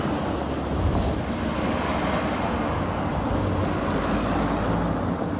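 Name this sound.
crossing bell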